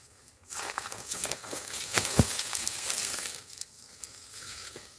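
Dry grass and stubble rustling and crackling for about three seconds, with one sharp thump in the middle, then quieter.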